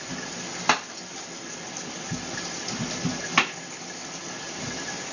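Kitchen tap running steadily, a continuous rush of water, with three sharp clicks spread through it.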